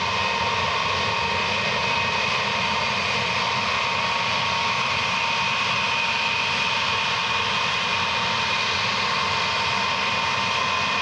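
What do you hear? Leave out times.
Xian Y-20A's four D-30KP-2 turbofan engines running, a loud, steady jet noise with high whining tones that hold a constant pitch.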